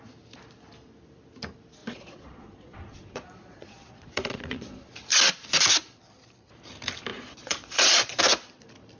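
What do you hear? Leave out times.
Small handling sounds of mechanical-keyboard parts: a few sharp clicks and taps of plastic and metal pieces, and a stretch of rustling.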